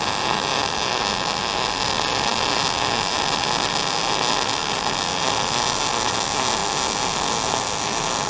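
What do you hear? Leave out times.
MIG welding arc running one long, continuous bead, a steady sizzle with no breaks.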